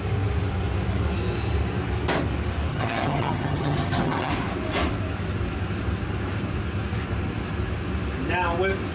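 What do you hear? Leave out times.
A steady low hum like a running ventilation fan, with a couple of sharp clicks and brief snatches of voices.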